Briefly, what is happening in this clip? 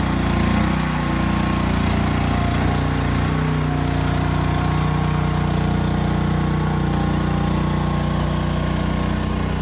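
Small engine of a mini stand-on tracked skid steer running steadily while the machine is driven and maneuvered, with a few short clatters along the way.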